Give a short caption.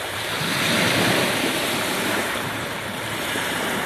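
Sea waves washing onto the shore.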